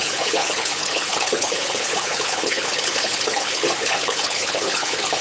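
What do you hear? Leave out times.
Aquarium filter outflow trickling and splashing steadily into the tank water.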